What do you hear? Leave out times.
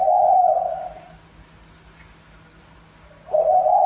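Spotted dove cooing.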